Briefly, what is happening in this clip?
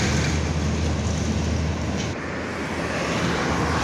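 Steady road-traffic noise from vehicles passing over a highway bridge, swelling and fading as they go by.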